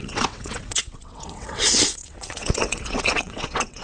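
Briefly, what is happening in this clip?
Close-miked eating: crunchy bites and chewing of cabbage kimchi, and wet chewing and slurping of saucy Chapagetti black-bean instant noodles, in a steady run of crackly, smacking mouth sounds.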